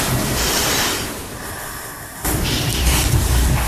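Low room noise with a hum. It fades quieter through the middle and comes back suddenly about two and a half seconds in.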